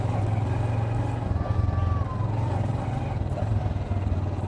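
Small motorcycle engine running steadily at low riding speed, a low even hum with a fast pulse.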